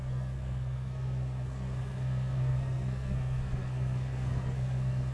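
Tractor engine running steadily as a low, even drone that holds the same pitch throughout.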